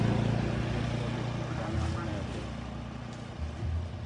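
A motor vehicle's engine passing close by: loudest at the start, then fading over the next few seconds. Under it, a plastic tarp rustles as rice grain is tipped off it into a plastic bag.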